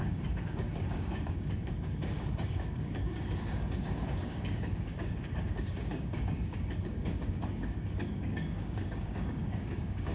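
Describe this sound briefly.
Diesel freight locomotive passing close by with its engine running.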